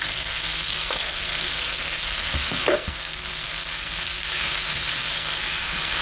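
Food sizzling steadily in a hot frying pan as chopped tomato is tipped in and stirred with a knife, with a few light knocks and scrapes of the knife against the pan, the loudest about two and a half seconds in.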